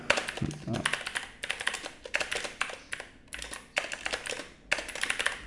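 Typing on a computer keyboard: quick bursts of keystrokes with short gaps, as a shell command is entered, with a sharp final keypress near the end.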